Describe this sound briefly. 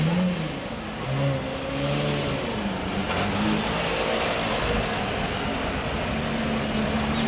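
Porsche Carrera GT's 5.7-litre V10 idling steadily.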